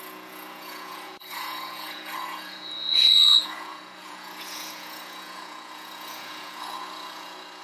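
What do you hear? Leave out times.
Milling machine spindle running a half-inch end mill through purpleheart wood, fed by hand: a steady motor hum under scattered clicks and ticks of the cut.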